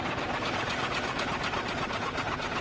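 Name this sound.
robot dog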